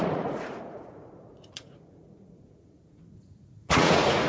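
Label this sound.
rifle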